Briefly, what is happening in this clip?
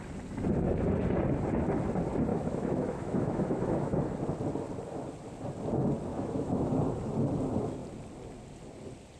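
Thunder rolling in two long rumbles.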